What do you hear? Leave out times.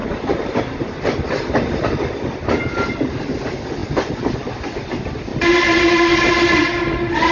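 Steam whistle of Baldwin 2-6-6-2 articulated locomotive 1309, heard from right behind the tender.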